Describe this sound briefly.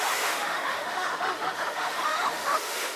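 Small waves washing and splashing onto the sand as a steady, hissy wash.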